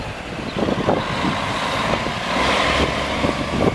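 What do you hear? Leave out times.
Peterbilt 378 dump truck's diesel engine running as the truck drives across gravel, with tyre and gravel crunching.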